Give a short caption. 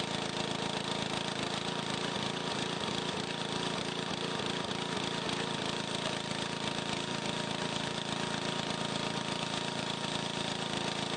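Small gasoline engine of a towable log splitter running steadily, powering the hydraulic pump while logs are split.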